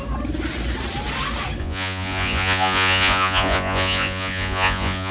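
Guinea pigs making short, soft squeaks and rustling through hay and bedding as they scurry around.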